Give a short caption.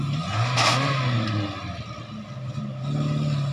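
Small Suzuki Jimny off-road 4x4 engines revving up and down as the vehicles crawl one after another up a rutted grassy track.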